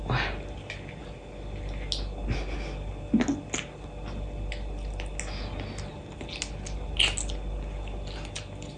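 Baby hamadryas baboon faintly chewing and biting into juicy cherry tomatoes: soft wet mouth sounds and small clicks, with a few slightly louder smacks scattered through.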